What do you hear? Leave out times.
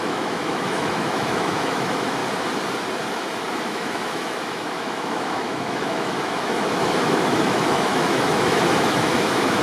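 Caribbean sea waves breaking on rocks and a sandy shore: a steady rush of surf that swells and eases with each set of waves.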